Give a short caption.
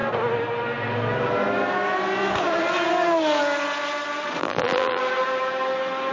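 Lamborghini Murciélago R-SV GT1's 6.5-litre V12 race engine accelerating hard through the gears. Its pitch climbs and drops back at each of about four quick upshifts.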